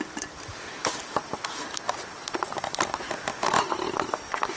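Irregular light clicks and taps of a spoon and metal camp pots being handled as gravy is spooned into a pot of mashed potatoes.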